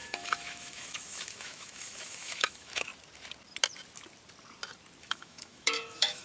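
A person eating mutton curry: chewing and smacking mouth sounds with scattered small clicks. Two brief pitched sounds break in, one right at the start and one about five and a half seconds in.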